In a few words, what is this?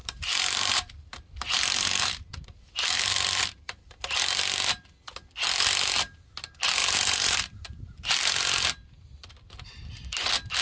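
impact wrench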